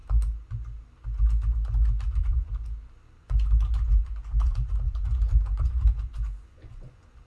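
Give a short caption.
Typing on a computer keyboard.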